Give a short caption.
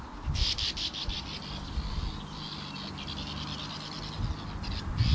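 Sand martins chattering at their nesting colony in a sandy riverbank: a dense, raspy twitter of many birds.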